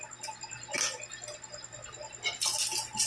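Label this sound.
cordless screwdriver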